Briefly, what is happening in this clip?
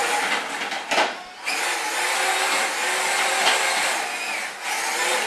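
Battery-powered ride-on toy quad driving on a tile floor: the steady whirr of its small electric motor and gearbox with the rumble of its plastic wheels, cutting out briefly a few times as it stops and starts again.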